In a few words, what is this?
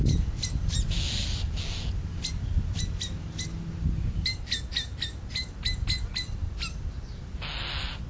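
birds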